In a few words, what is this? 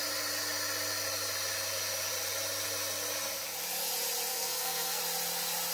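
electric motor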